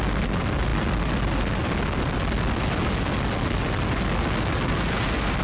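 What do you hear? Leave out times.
Starship's Super Heavy booster lifting off, its 33 Raptor engines firing in a loud, steady roar.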